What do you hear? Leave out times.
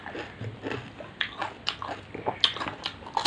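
Crisp fried pani puri shells crunching as a person bites into them whole and chews with mouth close to the microphone: a steady run of short crackles with a few louder crunches along the way.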